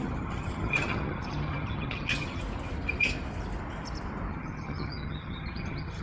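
Small birds chirping: a few short sharp chirps, the loudest two about a second apart near the middle, then a faint twittering, over a steady low rumble of outdoor background noise.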